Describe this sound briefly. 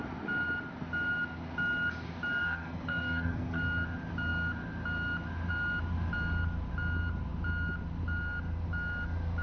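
A heavy earthmoving machine's reversing alarm beeping steadily and evenly over the low rumble of its diesel engine.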